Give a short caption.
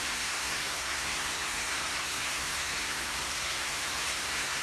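Steady, even hiss of running water splashing into a koi pond.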